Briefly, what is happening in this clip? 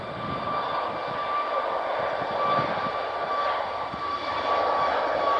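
A TUI Boeing 737 MAX 8's jet engines spooling up for the takeoff roll.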